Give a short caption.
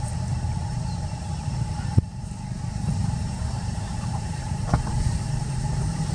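Steady low rumble of motor traffic.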